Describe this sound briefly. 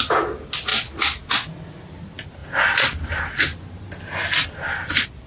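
Small neodymium magnetic balls clicking and snapping together as slabs of them are laid on one another and pressed into place by hand.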